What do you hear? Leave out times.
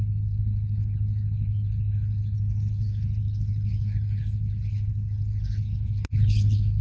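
Birds chirping and calling, many short chirps scattered throughout, over a steady low hum.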